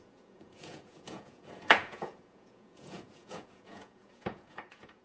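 A hand rubbing oil into a white oak cutting board: faint, irregular rubbing with light knocks of wood, the sharpest about two seconds in and another near the end.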